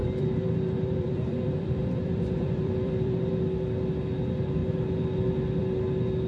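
Jet airliner's engines heard from inside the cabin over the wing while the plane taxis: a steady low rumble with a steady hum over it.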